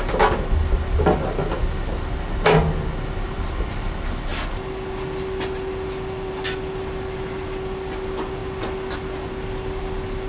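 Scattered light clicks and taps with one sharper knock about two and a half seconds in, over a steady hum; a steady tone joins the hum about four and a half seconds in.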